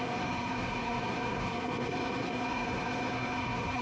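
Steady electrical mains hum in the recording, a buzzing tone with many evenly spaced overtones, with a brief run of faint rapid ticks about two seconds in.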